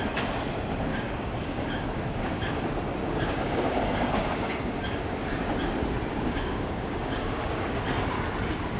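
Double-stack container well cars of a freight train rolling past: a steady rumble of steel wheels on rail, with regular faint clicks a little more often than once a second.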